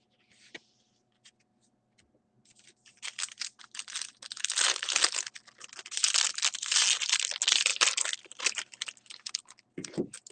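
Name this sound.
card pack wrapper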